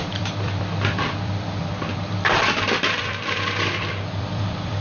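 Steady low hum of a fan running beside a stovetop pot, with a few light clicks in the first second or so and a short, loud crackling clatter about two and a half seconds in.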